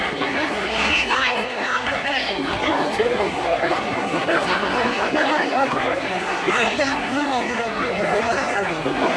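Crowd of many people talking and calling out over one another, a dense, unbroken babble of overlapping voices, with some voices raised high above the rest.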